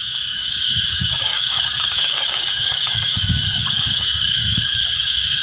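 A bamboo-pole lift net being hauled up out of a muddy stream, water splashing and pouring off the mesh as it clears the surface. Under it run a steady high-pitched insect drone and irregular low bumps.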